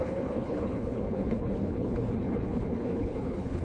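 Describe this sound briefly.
Steady low rumble of a moving bus heard from inside: engine and road noise.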